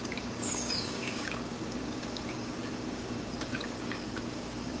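Ceramic cat drinking fountain running: a steady trickle of water with small drips, with a couple of brief high falling chirps about a second in.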